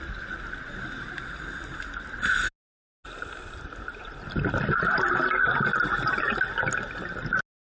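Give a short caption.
Underwater sound from a diver's camera: gurgling scuba exhaust bubbles, louder in several surges, over a steady high tone. The sound cuts out abruptly several times where clips are joined.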